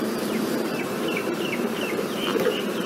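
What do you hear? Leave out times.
Honey bees from an open hive buzzing in a steady hum.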